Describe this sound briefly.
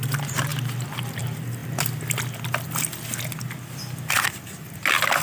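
Crackling and rustling of twigs, dead leaves and debris in a muddy, water-filled creek bed.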